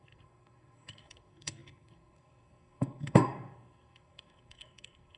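Steel wrenches clicking and clinking on the top nut and shaft of a mixing valve's drive mechanism as the nut is loosened. A sharper click comes near one and a half seconds in, and a louder metal clank with a short ring comes about three seconds in.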